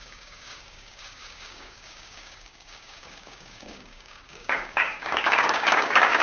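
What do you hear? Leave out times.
Audience applauding: a quiet stretch.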